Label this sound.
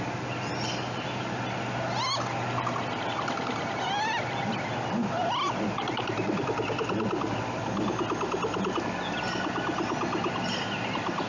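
owl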